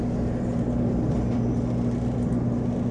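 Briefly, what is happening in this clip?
JR Kyushu 783 series electric train running at speed, heard from inside the driver's cab: a steady hum under the running noise.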